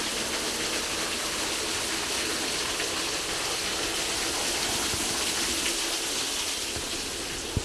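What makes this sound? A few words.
water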